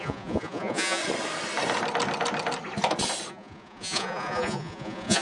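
Automatic multi-core wire stripping and crimping machine cycling on a cable: two long stretches of hissing noise peppered with rapid clicks, split by a short lull about halfway, with a brief whine that rises and falls just after the start.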